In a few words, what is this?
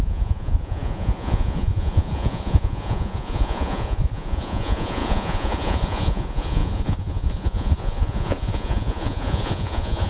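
steam train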